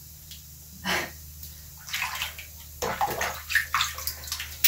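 Hand splashing and swishing in bathwater with a layer of bath-bomb jelly on top: one splash about a second in, then irregular sloshing from about two seconds on, over a low steady hum.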